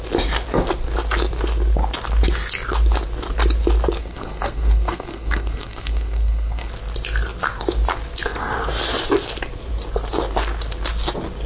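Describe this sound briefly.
Close-miked chewing of stir-fried chowmein noodles with shredded cabbage and capsicum: soft crunching, with many small wet mouth clicks.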